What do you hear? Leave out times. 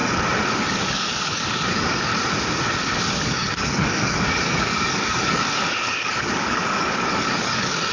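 Wind rushing over the camera's microphone and skis hissing on snow during a fast downhill run.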